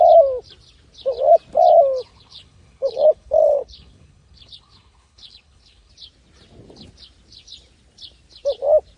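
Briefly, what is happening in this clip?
A dove cooing in runs of five or six low coos.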